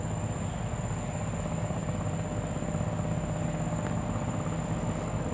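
A steady low mechanical hum, like an engine running continuously, with a steady high-pitched whine above it.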